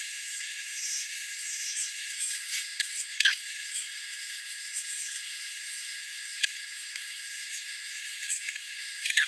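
Small songbirds feeding on the ground, giving short high chips and squeaky twitters, with one falling note about three and a half seconds in and scattered faint clicks.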